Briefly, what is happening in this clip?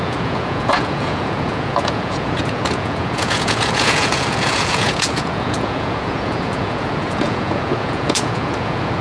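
Scattered sharp clicks and knocks, about eight of them and irregularly spaced, over a steady background hiss.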